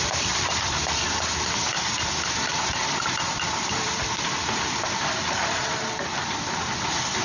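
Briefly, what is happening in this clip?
Curry sauce poured into a hot non-stick wok of frying onions and peppers sizzles, while a wooden spatula scrapes and taps against the pan.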